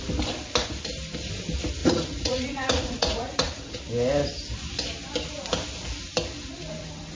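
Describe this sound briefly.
Diced onion and ginger sizzling in hot oil in a stainless steel wok while a spatula stirs and scrapes them, with frequent sharp clicks of the utensil against the pan.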